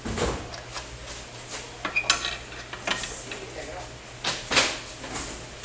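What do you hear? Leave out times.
Metal clatter from a cheese slicer's aluminium blade cover being set onto the blade and fastened.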